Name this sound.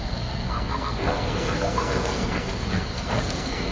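dog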